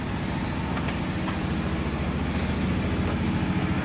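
A vehicle engine running steadily with a low, pulsing rumble that grows slowly louder.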